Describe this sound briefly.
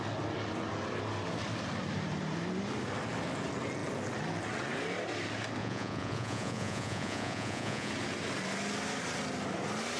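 Engines of several hobby stock race cars running on a dirt oval, their pitch rising and falling as they rev and pass.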